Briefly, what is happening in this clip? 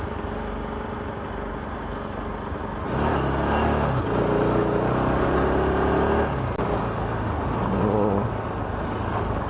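Bajaj Pulsar RS200 motorcycle's single-cylinder engine running under way, its note rising and falling a few times with the throttle.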